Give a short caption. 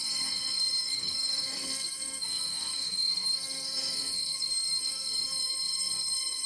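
CNC router spindle running with a steady high-pitched whine as the bit cuts a groove into a wooden board.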